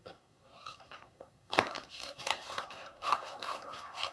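Scissors cutting into a paper mailing envelope, with crisp paper crinkling and crackling as it is cut and pulled open; the crackles start a little under two seconds in and run on densely.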